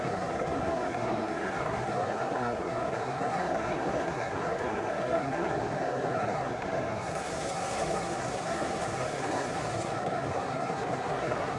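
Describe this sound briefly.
Steam locomotive C16 106 blowing off steam with a loud, steady rushing hiss.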